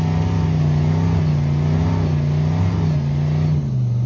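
Engine of a lifted Jeep Wrangler rock crawler running under throttle as it crawls up a rock ledge, its pitch rising and falling with the throttle, then dropping lower near the end as the driver eases off.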